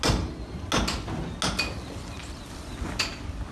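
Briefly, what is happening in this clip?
About six sharp hammer knocks at uneven intervals, each with a short ring, from hammer and chisel on brick as electricians cut holes for wiring conduit.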